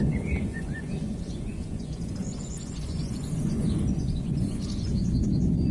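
Distant thunder rumbling low, dying down and then swelling again in the last couple of seconds, while small birds chirp and twitter.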